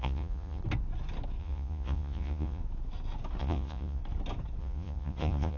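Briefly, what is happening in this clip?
Scattered clicks and knocks of the old head-unit bracket being eased out of the car's centre dash by hand.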